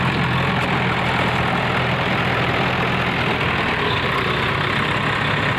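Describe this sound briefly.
Heavy diesel engine running steadily.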